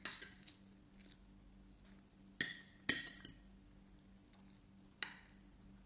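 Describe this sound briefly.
Spoon and fork clinking and scraping against a plate while eating, in scattered separate strokes.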